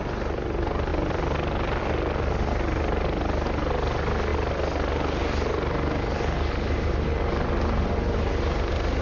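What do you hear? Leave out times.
Aircraft turbine engine running loud and steady: a thin high whine over a deep rumble.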